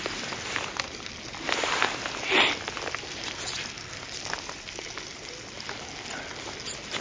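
Raclette cheese sizzling and bubbling in a non-stick hot-sandwich toaster pan over a charcoal grill: a steady hiss with scattered small crackles, and one brief louder rush of noise about two seconds in.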